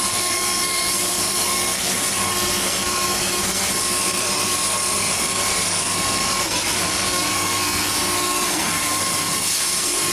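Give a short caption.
High-speed router spindle on a Panasonic six-axis robot arm, running with a steady whine while it cuts and trims moulded plastic.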